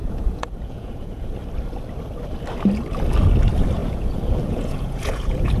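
Wind rumbling on the microphone over choppy sea water, with one sharp click about half a second in and a few faint handling sounds.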